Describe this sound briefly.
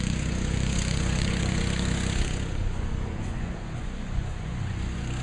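Murray go-kart's small engine running and revving as the kart is driven, its pitch rising and falling.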